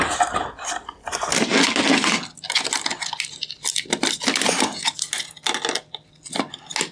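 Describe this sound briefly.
Hard plastic clicking, cracking and scraping as the white plastic mounting clips holding a bi-xenon headlight's projector are squeezed and released and the projector is worked loose in its plastic housing. Many irregular sharp clicks and short scrapes.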